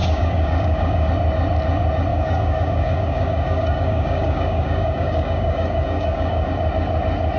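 Diesel-electric locomotive 3010 idling steadily, a constant low engine hum with a steady higher tone over it.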